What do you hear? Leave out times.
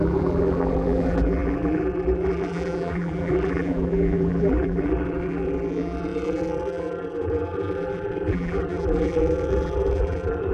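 Yamaha Sniper 135's single-cylinder four-stroke engine accelerating hard through the gears.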